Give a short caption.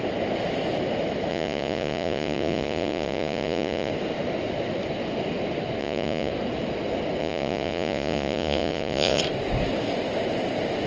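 Steady rushing of river water over a riffle, an even unbroken noise.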